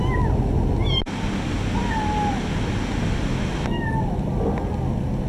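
Kitten mewing repeatedly in short, thin, high-pitched calls. A sharp click sounds a little over a second in.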